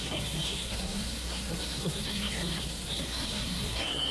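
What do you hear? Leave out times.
Birds chirping in short, scattered calls.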